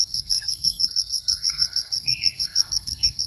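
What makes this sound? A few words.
insect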